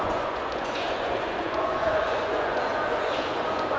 Soundscapes > Urban
Old recording, made probably with phone, during my 2015 January work commute. Part 4: Gdynia Railway Station You can hear echoed footsteps, trains and PA's sounds.
hall, railway